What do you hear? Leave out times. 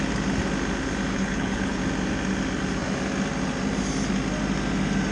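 An engine running steadily at a constant speed, its pitch unchanging.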